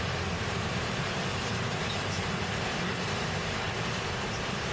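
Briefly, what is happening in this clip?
Steady low rumble of a vehicle's engine and road noise, heard from inside a vehicle moving through city traffic.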